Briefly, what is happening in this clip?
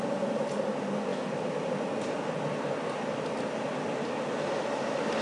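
London Underground battery-electric locomotives approaching through the tunnel: a steady low rumble that grows slowly louder.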